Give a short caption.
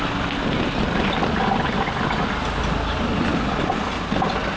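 Steady rumble of wind on the microphone and bicycle tyres rolling along a trail, with scattered light clicks and rattles.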